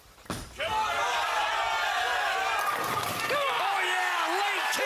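Bowling ball crashing into the pins for a strike about half a second in, followed at once by a loud, sustained crowd eruption of cheering and shouting in a packed bowling arena.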